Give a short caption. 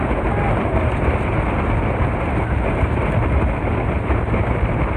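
Speedboat running fast on a river: a steady rush of water and wind over a low engine rumble.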